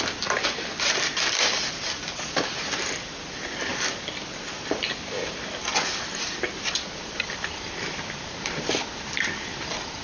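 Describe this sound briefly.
Close-miked eating sounds: chewing and wet mouth noises as liver and onions are eaten, with scattered clicks and scrapes of a metal fork and knife against a styrofoam takeout container.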